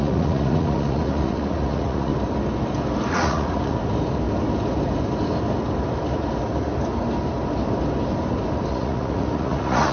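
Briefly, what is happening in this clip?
Car engine and road noise heard from inside the cabin while driving.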